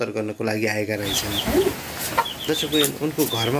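Speech for about a second, then chickens clucking with short, high, falling bird chirps over the top.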